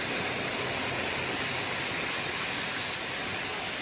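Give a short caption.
Rain falling steadily on wet marble paving, an even hiss with no break.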